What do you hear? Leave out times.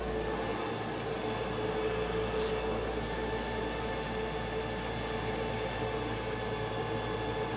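Bissell BGCC28 wide-area commercial vacuum running steadily over carpet, a constant motor tone over a dense rushing noise. Its brushroll is set too high, so it is not making good contact with the carpet.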